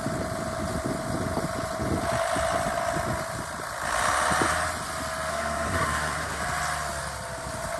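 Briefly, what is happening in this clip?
John Deere 7320 tractor's six-cylinder diesel engine running as the tractor drives and turns, with a steady whine over the engine that shifts in pitch a few times.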